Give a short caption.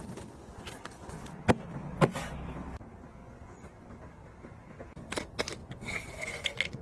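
Handling sounds of a plastic supplement bottle being picked up and turned in the hand: scattered taps and clicks.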